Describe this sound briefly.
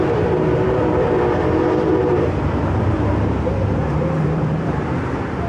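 Train horn sounding.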